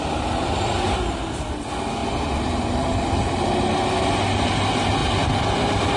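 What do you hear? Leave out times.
Sinotruk dump truck's diesel engine running as the loaded truck drives across dirt ground, getting louder as it comes closer.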